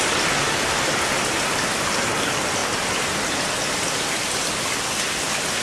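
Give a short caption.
Rain texture from the Omnisphere 2 patch "Gotham Rains", built on a field recording of night rain: a steady hiss of falling rain.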